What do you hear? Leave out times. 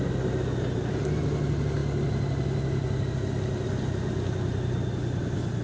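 A vehicle's engine running steadily under way, with road noise and a faint steady whine.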